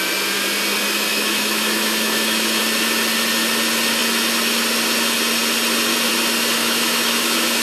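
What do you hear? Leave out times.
Philips countertop blender grinding chilies and spices into a paste.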